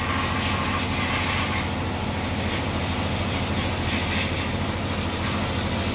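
Sandblasting cabinet in use: the blast gun sends a steady hiss of compressed air and abrasive sand against a cast turbocharger housing, stripping the dirt from it. A steady low hum runs underneath.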